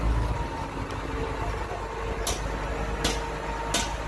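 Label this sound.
diesel engine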